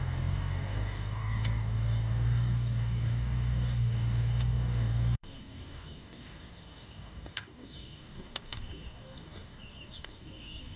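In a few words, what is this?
birds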